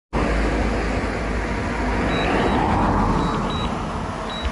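DJI Mavic Air 2 drone's propellers buzzing as it flies close by, growing louder to a peak about three seconds in and then easing off, over a heavy low rumble of wind on the microphone.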